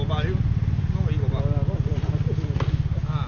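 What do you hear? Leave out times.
Voices talking and calling around a busy seafood market stall over a steady low hum.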